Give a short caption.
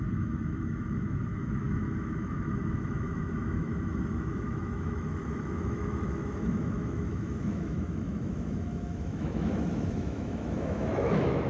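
An approaching London Underground 1995 Stock train rumbling in the tunnel, with faint steady whines above the low rumble.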